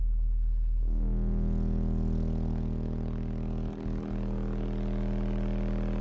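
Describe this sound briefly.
Wolfram AU 15 subwoofer in a 3.75 cubic foot ported box tuned to 35 Hz, playing a 40 Hz test tone at about 140 dB inside a car, with the meter reading roughly 2,600 to 3,000 watts.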